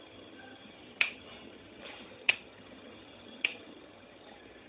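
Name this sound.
finger snap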